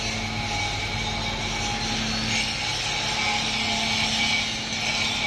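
Steady metalworking noise from power tools on a steel rotor: a continuous high hiss over a low hum.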